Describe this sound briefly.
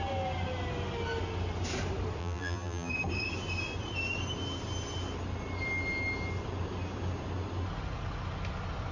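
Diesel train engine running with a steady low rumble.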